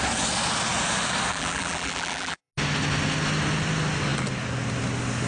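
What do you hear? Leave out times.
Road traffic on a wet, slushy street: tyres hissing through the wet over a low engine hum, swelling several times as cars go by.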